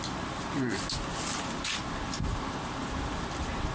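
A person eating roast chicken close to the microphone: a short hummed 'mm' of enjoyment, then a few sharp mouth clicks and smacks from chewing, and a soft low thump about halfway through.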